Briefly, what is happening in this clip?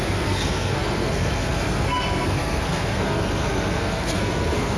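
Inside a Scania K230UB single-deck bus: its diesel engine and drivetrain running with a steady low rumble as the bus moves.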